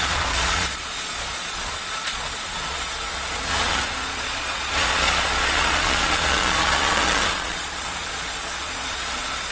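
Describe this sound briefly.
Vertical band saw mill running, its blade cutting through soft, light pulai wood with a loud steady hiss over the machine's hum.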